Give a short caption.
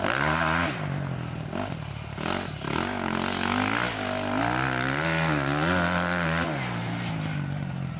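Suzuki RM-Z250 motocross bike's four-stroke single-cylinder engine being ridden hard, revving up and dropping back again and again as the rider works the throttle through the track.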